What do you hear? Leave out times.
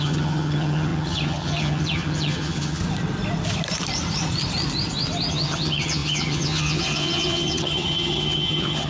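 Dry dirt clods crumbling and breaking in the hands, the crumbs trickling down onto the gritty ground.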